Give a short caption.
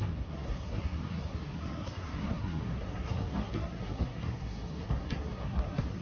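Railway coaches rolling past at low speed, a low rumble of wheels on track with scattered clacks over the rail joints.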